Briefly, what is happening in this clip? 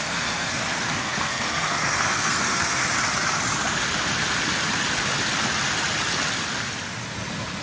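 Water pouring over the small stone weirs between trout-farm ponds.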